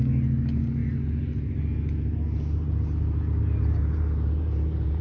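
Car engine idling with a deep, steady exhaust rumble.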